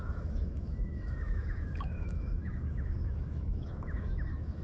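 Outdoor ambience on the open water: a steady low rumble with a few faint bird calls, short whistling chirps, from the mangroves.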